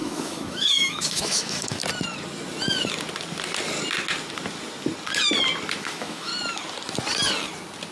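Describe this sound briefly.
Newborn Ragdoll kitten mewing over and over in short, high-pitched cries, a few of them louder. These are the distress calls of a kitten that has strayed from its litter and mother.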